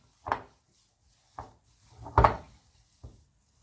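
Hands squeezing and kneading a thick, oily muhammara paste in a glass bowl: four separate squishes, the loudest about halfway through.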